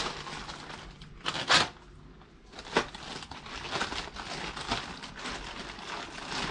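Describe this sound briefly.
Plastic packaging bag around a walking stick crinkling as it is handled and pulled open.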